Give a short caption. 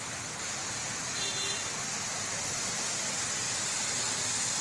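Steady hiss of heavy rain on a flooded street, with cars and motorbikes running through the standing water and splashing it aside.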